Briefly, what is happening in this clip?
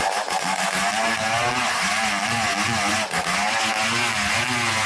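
Homemade engine-driven power saw running under load, cutting ulin (Borneo ironwood) into beams. The engine runs continuously, its pitch wavering up and down as the cut loads it.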